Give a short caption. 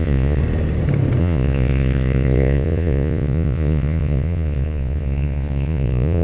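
Motorcycle engine running as it is ridden, its pitch rising and falling with speed.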